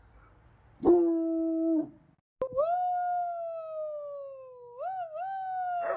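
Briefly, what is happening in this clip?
Bloodhound howling.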